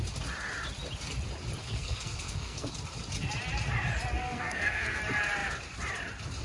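Zwartbles sheep bleating faintly: a short call about half a second in, then one longer, quavering bleat in the middle.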